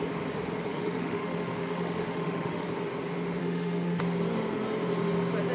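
Steady mechanical hum with two held tones over a bed of street noise, and a single sharp click about four seconds in.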